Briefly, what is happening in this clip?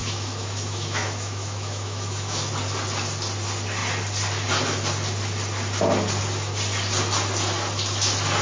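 Handheld shower sprayer running, spraying water over a small dog and the tiled floor, under a steady low hum.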